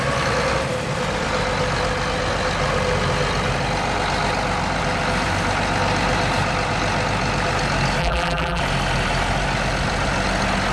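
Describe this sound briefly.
Allis Chalmers 7060 tractor's 7.0L six-cylinder turbo diesel engine running steadily.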